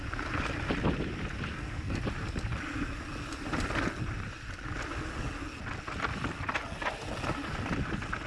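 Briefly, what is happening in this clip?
Wind rumbling on the microphone over a steady rushing noise, with a few faint knocks.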